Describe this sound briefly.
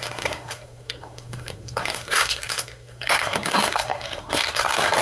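Yu-Gi-Oh Extreme Force booster pack's foil wrapper crinkling as it is torn open by hand.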